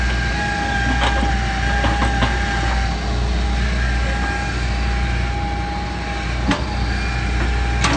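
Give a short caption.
Hitachi hydraulic excavator working, its diesel engine running steadily under load with a steady high whine over it while it digs soil. A few sharp knocks stand out.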